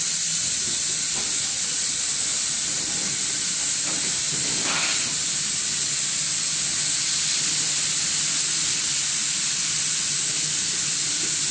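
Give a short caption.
Blow molding machine running, making plastic wet-wipe canisters: a steady loud hiss of air and machinery, with a few faint knocks from the machine spread through it.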